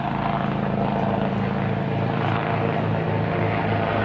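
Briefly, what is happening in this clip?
Helicopter flying overhead: a steady low rotor and engine drone with a rhythmic chop from the blades.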